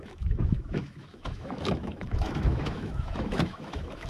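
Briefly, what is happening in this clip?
Water slapping and lapping against the hull of a small anchored powerboat, in uneven swells, with wind buffeting the microphone and a few sharp clicks.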